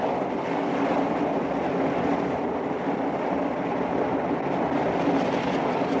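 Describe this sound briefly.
Open-top car driving along a road: a steady engine drone under road and wind noise.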